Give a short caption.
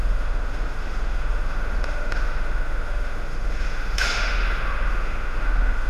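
Floor hockey play in a reverberant gymnasium over a steady low hum.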